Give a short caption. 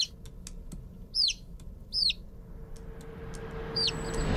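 Newly hatched chick peeping.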